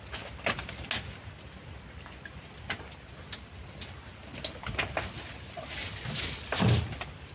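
Scattered clinks and knocks of an aluminium cooking pot and utensils being handled on a small camp stove, with a sharp click about a second in and a louder knock near the end.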